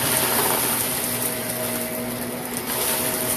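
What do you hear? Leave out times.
Shark Navigator upright vacuum running with its brush roll turning, pushed back and forth over a carpet rug strewn with fine dirt and grit. Over the steady motor hum.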